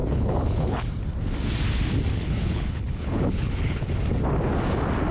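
Heavy wind buffeting on the microphone of a skier's action camera at about 50 km/h, with the skis hissing and scraping over packed, tracked snow in surges.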